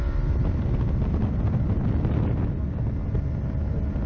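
Small boat's motor running steadily while under way, with a low rumble of wind on the microphone; the motor's tone fades about two and a half seconds in.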